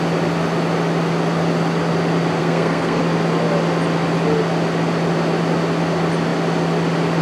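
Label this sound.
CNC machining center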